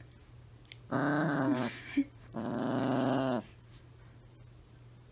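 Small Chihuahua-type dog giving drawn-out, wavering growls three times while its belly is rubbed, a playful, contented grumble rather than a warning.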